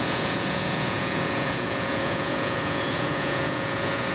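Engine running steadily nearby, a constant drone with a steady whine over it.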